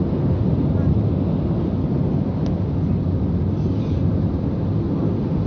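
Automatic car wash equipment heard from inside the car's cabin: a steady, loud rushing rumble.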